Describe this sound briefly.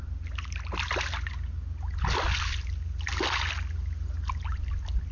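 A small hooked snook thrashing at the water's surface, about four separate splashes as it fights the line, over a steady low rumble.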